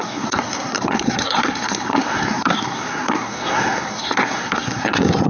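A basketball dribbled on an asphalt court, bouncing about twice a second, with quicker bounces or running steps near the end.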